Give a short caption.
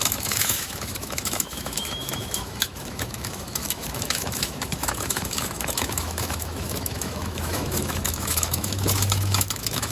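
A flock of racing pigeons feeding at a grain trough: low cooing in long stretches, with pecking clicks and wing flutters throughout.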